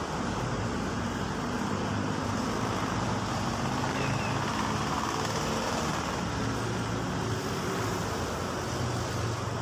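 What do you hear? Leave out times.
Steady road traffic: cars, SUVs and a light truck driving past, with engines running and tyres on the road.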